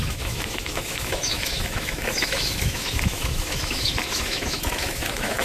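Bicycle being ridden: wind rumbling on the microphone, with scattered light clicks and rattles from the bike.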